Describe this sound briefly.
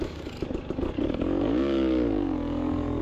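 Off-road motorcycle engine on a rough forest trail.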